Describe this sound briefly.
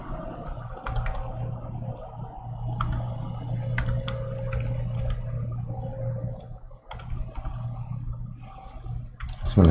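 Stylus taps and clicks on a Wacom Intuos Pro drawing tablet.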